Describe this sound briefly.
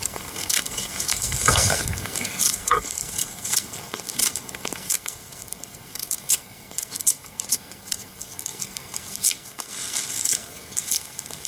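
Knife blade whittling a wooden spoon blank.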